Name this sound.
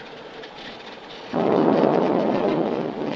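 wind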